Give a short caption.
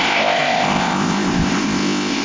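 Trials motorcycle's 250cc two-stroke single-cylinder engine revving.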